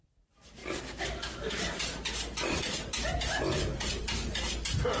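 Rapid, rhythmic scraping strokes, about four or five a second, starting after a brief silence.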